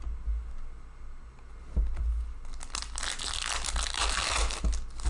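Foil trading-card pack wrapper being torn open and crinkled. The crackling starts about two and a half seconds in and is loudest near the end.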